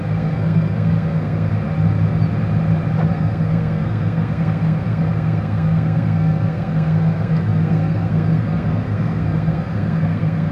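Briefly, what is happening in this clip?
John Deere farm tractor's engine running steadily under load while plowing snow, heard from inside the closed cab.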